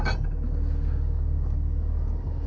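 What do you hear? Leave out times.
Heavy truck's diesel engine idling steadily.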